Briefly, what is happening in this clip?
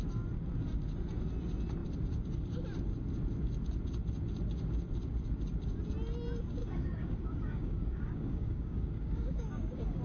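Steady low cabin rumble of a Ryanair Boeing 737-800 descending on approach with flaps extended, the engine and airflow noise heard from a window seat over the wing.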